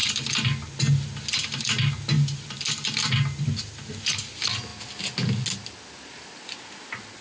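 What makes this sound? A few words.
hydraulic press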